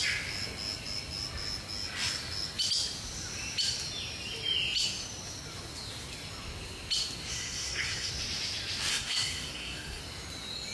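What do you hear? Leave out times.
Birds singing and calling: short, sharp chirps scattered throughout.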